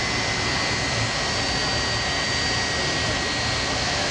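Boeing 757-200's twin jet engines running steadily after start-up: an even rushing noise with a high, steady whine.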